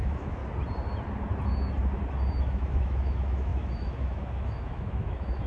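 Wind buffeting the microphone as a steady low rumble, with a faint high chirp repeating about every three-quarters of a second.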